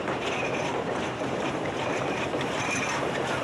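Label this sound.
passenger train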